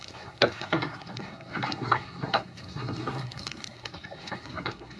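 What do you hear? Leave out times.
Wet gill net being hauled by hand into a small boat: the mesh rustles and drips water.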